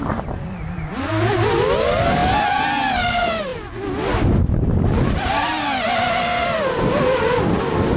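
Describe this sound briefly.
Small multirotor drone's electric motors whining, the pitch swooping up and down with the throttle.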